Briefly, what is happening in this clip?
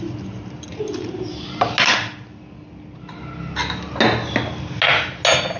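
Kitchen dishes and spoons clinking and knocking as they are handled and set down: several separate sharp knocks.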